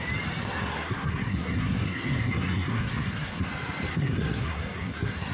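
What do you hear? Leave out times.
Heavy engines of ship-to-ship bulk loading machinery running with a steady low drone.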